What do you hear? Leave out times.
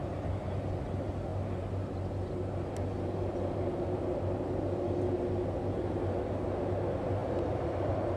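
Steady low rumble of a train crossing a long steel truss railway bridge.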